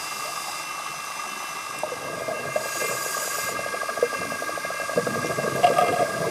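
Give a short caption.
A scuba diver breathing through a regulator, heard underwater: a short hiss on each inhale.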